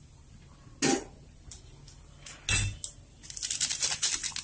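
Two knocks of a spoon or sachet against a plastic plate on a tiled counter, then a stretch of fine crackling as plastic instant-noodle seasoning sachets are handled and torn open.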